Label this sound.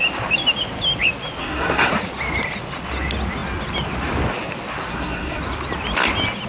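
birds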